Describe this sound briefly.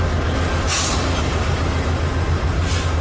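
Two GE P42DC diesel locomotives, each with a 16-cylinder engine, working under power as they pull a passenger train away, with the rumble of the coaches rolling over the rails.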